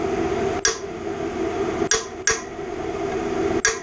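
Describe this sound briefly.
Hammer tapping a bearing driver to seat a camshaft bearing in a Cummins 4BT engine block: sharp metal-on-metal taps, singly and in quick runs.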